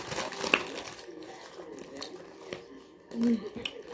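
A Taco Bell paper taco wrapper rustling and crinkling in short, scattered crackles as it is unwrapped.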